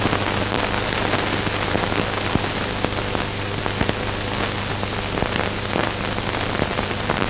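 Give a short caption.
Steady hiss and low hum of an old film soundtrack with no speech. A few sharp clicks and pops are scattered through it.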